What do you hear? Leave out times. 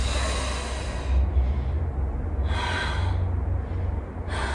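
A woman breathing hard from exertion during a dumbbell set.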